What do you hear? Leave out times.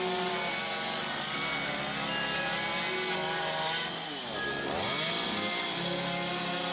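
Stihl chainsaw cutting western red cedar. The engine pitch dips under load and recovers again and again as the chain bites into the wood and pulls out.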